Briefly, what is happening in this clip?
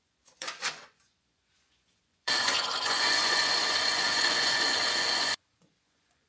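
Drill press running with its twist bit drilling a hole through a steel hinge part clamped in a drill vise.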